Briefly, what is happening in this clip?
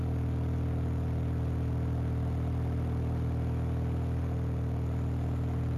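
Superior XP-360 four-cylinder air-cooled aircraft engine and propeller of an RV-7A droning steadily at climb power, heard inside the cockpit.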